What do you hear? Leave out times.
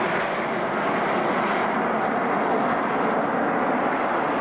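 Boeing 727 jet airliner flying past with gear down, its three rear-mounted Pratt & Whitney JT8D turbofans making a loud, steady rushing jet noise that eases slightly as it moves away.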